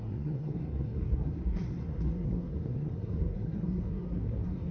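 Steady low rumble inside a jet airliner's cabin, its engines running as it rolls across the runway threshold for take-off.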